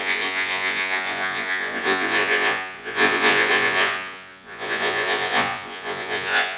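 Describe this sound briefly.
A needle file rasping on a 12k white gold ring in quick, repeated strokes.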